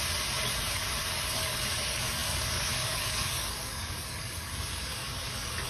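Chicken and freshly added tomatoes sizzling in an oily pot, a steady hiss that eases a little for a couple of seconds about two-thirds of the way in, then picks up again.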